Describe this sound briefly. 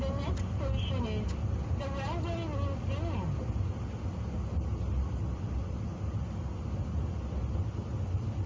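Cabin running noise of a New Shuttle 1050 series rubber-tyred guideway train under way: a steady low rumble.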